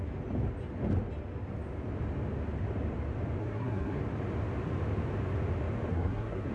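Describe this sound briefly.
Road noise of a car driving through a highway tunnel: a steady deep roar of tyres and traffic, with a faint steady whine running through it.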